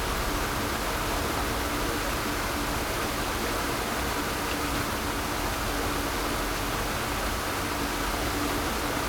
Berlin Buch, Deutschland - water level regulator
water level regulation between nearby Karpfenteich pond and Lietzengraben ditch, sound of water flowing through the pipe
(Sony PCM D50)